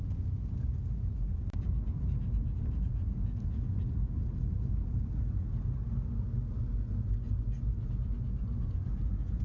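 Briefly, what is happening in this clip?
VW T4 Transporter van driving along a country lane, heard from inside the cab.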